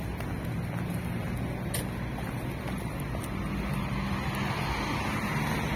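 Steady street traffic noise: vehicle engines running with a low hum, and a single short click about one and a half seconds in.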